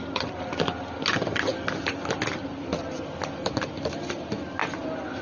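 Small plastic toy cookware being handled: irregular light clicks and taps, with one sharper click about four and a half seconds in.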